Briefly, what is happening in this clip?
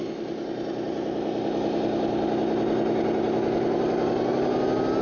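Beier USM-RC-2 sound module in an RC Scania 8x8 dump truck playing a simulated diesel truck engine. It revs up and settles back several times as the truck is driven.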